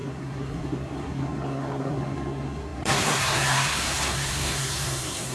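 Military cargo truck's diesel engine running with a steady low drone. About three seconds in, a sudden, louder rush of water joins it as the truck's wheels plough through floodwater and throw up spray.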